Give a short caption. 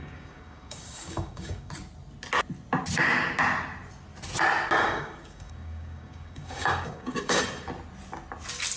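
Kitchen clatter: irregular sharp knocks of a chef's knife on a wooden cutting board as cabbage is cut and handled.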